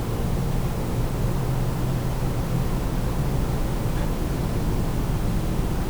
Sound effects > Vehicles
20250612-00h25 Albi Mosquito spray van - H5 XY upper window.
Subject : A truck spraying pyrethroid in the street due to someone catching the dengue fever in the area by an "asian tiger mosquito". Recorded from a first floor (GB) window. Date YMD : 2025 June night if 11-12 starting 00:25 (truck passes in front near 00:57) Location : Albi 81000 Tarn Occitanie France. Hardware : Zoom H5 XY. Weather : Clear sky, no wind. Processing : Trimmed and normalised in Audacity. Notes : There’s a parallel recording using a Zoom starting/finishing exact same time.
Albi, Tarn, street, Zoom-brand, June, spraying, 2025, anti-mosquito, 81000, field-recording, spray, ARS, pyrethroid, night, chemicals, truck, XY, H5, Altopictus